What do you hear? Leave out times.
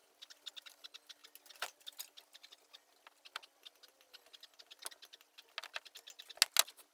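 Cordless drill running in short bursts, driving screws to fix metal corner brackets into plywood.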